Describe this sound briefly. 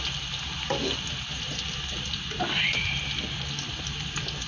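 Sliced onions sizzling in hot oil in a steel pot, freshly added to oil that has come up to heat. A steady frying hiss, with a few light knocks.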